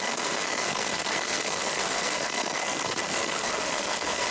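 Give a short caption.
Coast Guard MH-60 Jayhawk helicopter in flight, heard from inside the cabin: a loud, steady rush of engine, rotor and wind noise with a few steady high whining tones on top.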